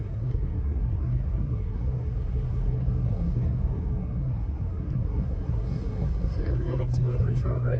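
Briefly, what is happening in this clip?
Road noise inside a moving car: a steady low drone of engine and tyres on a snow-covered road.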